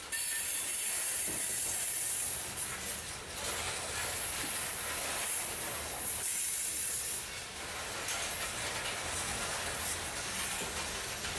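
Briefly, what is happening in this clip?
Loaded coal hopper cars rolling past on curving track: steel wheels rumbling on the rails, with a high-pitched wheel squeal that fades briefly a few times.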